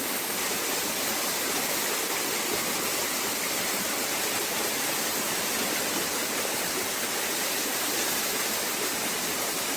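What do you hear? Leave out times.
Small fast-flowing stream rushing over a low step in its bed: a steady rush of churning white water.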